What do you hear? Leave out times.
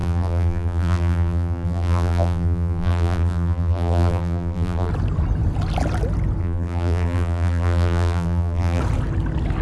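Water sloshing and splashing around feet wading through shallow water, over a steady low rumble and a faint steady hum.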